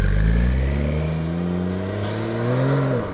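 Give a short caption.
A supercar's engine running loud and low.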